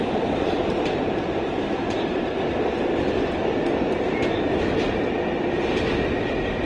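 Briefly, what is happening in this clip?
Kawasaki R142A subway car running through a tunnel, heard from inside.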